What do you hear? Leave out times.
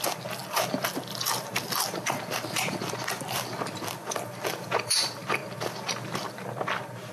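Close-miked chewing and crunching of grilled pork belly wrapped in fresh lettuce and leaf vegetables.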